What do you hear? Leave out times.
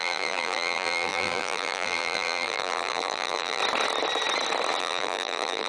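Axial AX10 radio-controlled crawler's electric motor and geartrain whining steadily as it pushes snow with its plow blade, with a dense crackle underneath.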